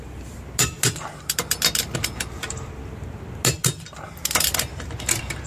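Lug nuts being tightened with a torque wrench: sharp metallic clicks and clinks of the wrench and socket at irregular intervals, bunched together about three and a half to four and a half seconds in.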